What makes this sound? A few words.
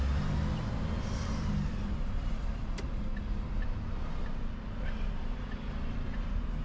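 truck engine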